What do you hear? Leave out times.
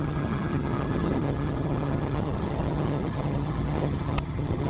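Steady wind rush on a motorbike rider's helmet-camera microphone, mixed with the running motorbike and the surrounding traffic.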